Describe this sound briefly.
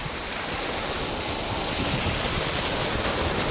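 Small waves breaking and washing up on a beach, with wind noise on the microphone.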